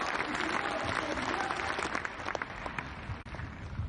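Large audience applauding, many hands clapping together, the clapping thinning out and fading about three seconds in.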